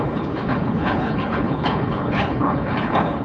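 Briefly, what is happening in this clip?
Heavy steel anchor chain being hauled across a ship's deck.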